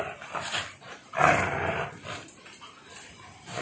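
A dog growling as it tugs on a rope toy, in two rough bursts, the louder one about one and a half seconds in.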